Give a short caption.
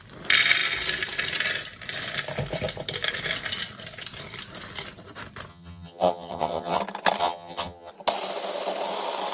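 A plastic bag of shelled pistachios crinkling as the nuts are poured into a food processor bowl.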